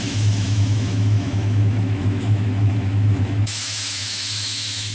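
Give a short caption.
Swapped-in 6.0-litre LS V8 in a lowered dually pickup running at idle and blipped a few times.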